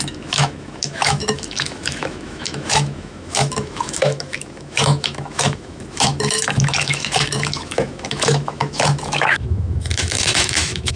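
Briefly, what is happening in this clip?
Hands squeezing and stretching slime. First come many sharp clicks and pops as clear blue slime is pressed in a glass bowl.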